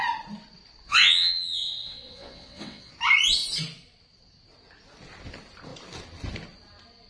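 Baby monkey giving three high-pitched calls, the second and loudest rising and falling in a short arch, the third sweeping upward. Faint taps and rustles follow, over a thin steady high whine.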